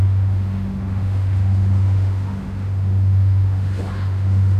Mogan, Gran Canaria, on a beach
Lomo Quiebre, Las Palmas, Spain